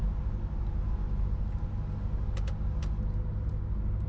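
Steady drone of a Scania truck's engine and road noise heard inside the cab while driving, with three faint short clicks between about two and a half and three seconds in.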